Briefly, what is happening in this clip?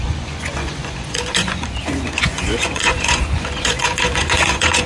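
Dense run of light, irregular clicks and taps from plastic pool plumbing being handled.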